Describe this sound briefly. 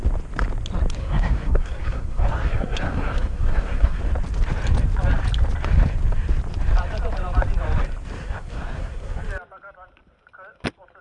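Footsteps crunching through snow, with wind rumbling on the microphone.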